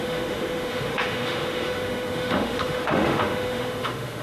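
Work noises in a hangar: a sharp click about a second in, a little clatter, then a louder knock about three seconds in, over a steady hum.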